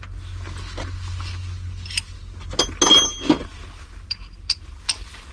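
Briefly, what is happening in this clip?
Metallic clicks and clinks of wheel nuts being unscrewed and handled on a camper van's steel wheel.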